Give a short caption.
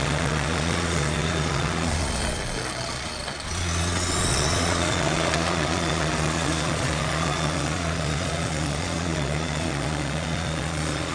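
International Dresser TD8E crawler dozer's diesel engine running at high revs as the machine moves and turns.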